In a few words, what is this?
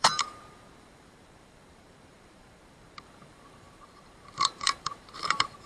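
air rifle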